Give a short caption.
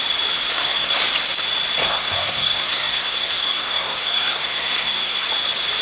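Steady forest background.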